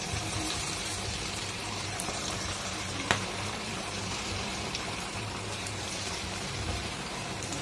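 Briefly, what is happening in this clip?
Cabbage Manchurian balls deep-frying in hot oil in a wok: a steady sizzle, with a few sharp clicks.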